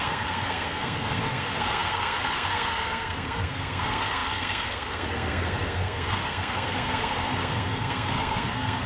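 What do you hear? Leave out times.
Steady wind rush over the microphone of a Yamaha MT-03 motorcycle at highway speed, about 130–140 km/h, with engine and road noise underneath.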